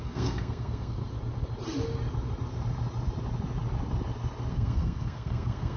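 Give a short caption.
Diesel engines running steadily while a dump trailer tips silage onto a pile.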